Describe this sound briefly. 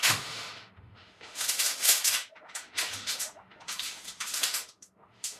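Guinea pig wheeking.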